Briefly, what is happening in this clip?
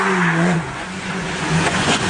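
A Mercedes sedan's engine revving hard.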